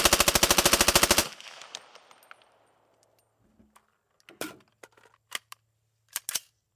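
Full-auto burst of about two seconds from a 300 Blackout AR-pattern rifle firing supersonic 150-grain rounds through a Walker Defense Nero 7.62 3D-printed muzzle brake. The shots come in a fast, even rapid-fire run and the echo fades out about a second after. A few sharp clicks and knocks follow later.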